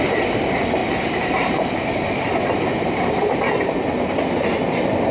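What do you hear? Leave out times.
Mk2 passenger coaches rolling past: a steady rumble of wheels with clatter over rail joints and a thin squeal now and then.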